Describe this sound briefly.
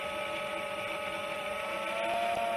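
Motors and propellers of a Chimera 7 long-range FPV quadcopter running at steady cruise power.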